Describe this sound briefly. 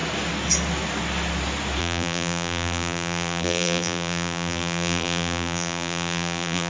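Light handling sounds as wheat-flour momos are set into the cups of an aluminium steamer plate.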